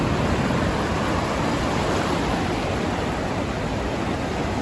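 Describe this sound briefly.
Small sea waves breaking and washing up a sandy shore: a steady, unbroken rushing noise.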